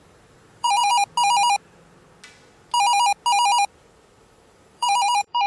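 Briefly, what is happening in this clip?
Mobile phone ringing with a classic double-ring telephone ringtone.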